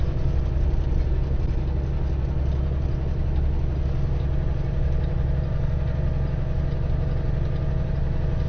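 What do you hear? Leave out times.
Semi truck's diesel engine pulling a load up a long grade, heard from inside the cab.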